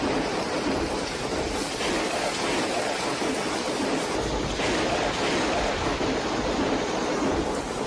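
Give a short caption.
Large hailstones pelting down in a dense, steady roar of impacts, with a deep rumble underneath.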